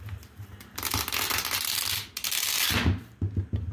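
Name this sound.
resin supports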